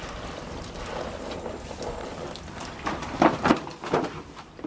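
Water hissing steadily from a garden hose spray nozzle into a vinyl paddling pool. About three and a half seconds in come a few loud splashes and crinkles of the pool's plastic as someone handles its edge.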